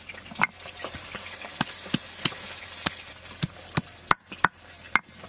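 A stone pestle knocking and crushing fresh ginger, garlic and green chillies on a flat grinding stone (shil-nora), about ten sharp knocks at uneven spacing, over a steady frying sizzle.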